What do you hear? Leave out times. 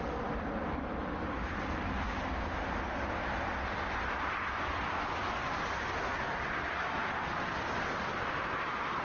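Twin jet engines of an Airbus A330-300 at climb power just after takeoff: a loud, steady roar with pitched tones that slowly fall as the airliner climbs away.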